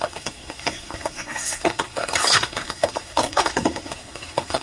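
A Pomeranian rummaging in a small suitcase of plush toys and a towel: irregular soft taps, rustles and clicks as it noses and pulls at the contents, with one sharper click about two seconds in.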